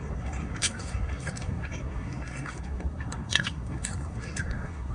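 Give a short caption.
A person eating McDonald's food: chewing and biting with many sharp, crunchy mouth clicks over a steady low hum.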